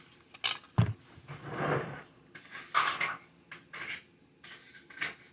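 Kitchen handling sounds: a peanut butter jar opened and put down on the countertop with a thump about half a second in, then scattered knocks and clatter of utensils as a kitchen drawer is searched.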